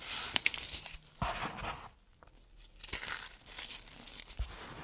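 Hands crushing and squeezing crumbly gym chalk in a tub, a dry crunching and crumbling with fine crackles. The crunching eases off briefly about one and a half seconds in, then resumes, with one sharp crack near the end.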